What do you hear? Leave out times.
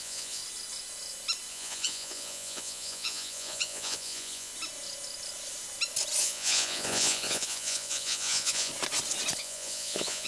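Small birds chirping in short scattered calls over quiet outdoor background, with a faint wavering low tone coming and going.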